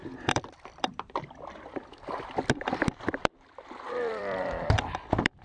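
A redfish being scooped up in a landing net and lifted aboard a fibreglass boat: water splashing and a series of sharp knocks and clatter as the net and its pole hit the hull. A short squeaky sound bending in pitch comes a little past the middle.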